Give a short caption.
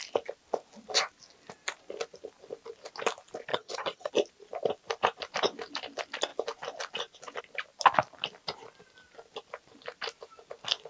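A person biting and chewing a butter-toasted bread sandwich filled with lettuce, Spam and egg.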